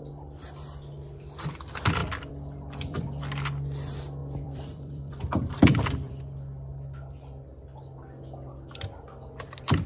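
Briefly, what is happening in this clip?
Steady low hum of an electric trolling motor on a fishing boat, with a few sharp knocks and clicks over it.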